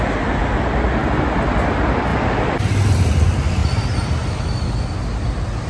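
Steady road-traffic noise: a low rumble under a broad hiss, with an abrupt shift in the sound about two and a half seconds in.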